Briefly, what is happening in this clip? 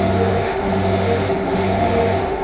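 Steady electric hum of operating-room equipment.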